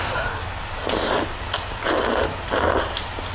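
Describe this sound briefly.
Loud, breathy mouth noises of a person eating spicy noodles.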